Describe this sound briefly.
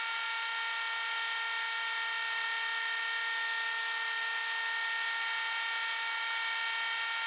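Table-mounted router running at full speed with a steady high whine, its bearing-guided flush-trim bit trimming the wooden gussets of an aircraft wing rib flush.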